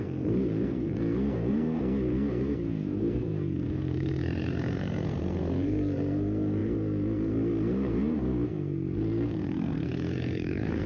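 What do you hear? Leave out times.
Sport ATV's single-cylinder engine under way on a trail, its pitch rising and falling continually as the throttle is opened and closed, with a few short lifts off the throttle.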